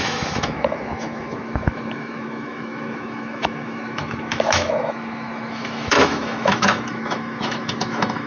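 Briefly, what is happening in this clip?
Handling noise: scattered clicks and knocks as a small CRT television and its power cord are moved about.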